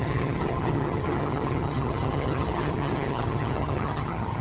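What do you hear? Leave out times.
Hiroden 1000-series Green Mover LEX low-floor articulated tram passing close by.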